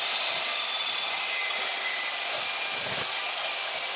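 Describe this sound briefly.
Wen portable band saw, with its 10-amp variable-speed motor, running and cutting through an aluminium wheel as a steady, high-pitched whine mixed with the blade grinding through metal.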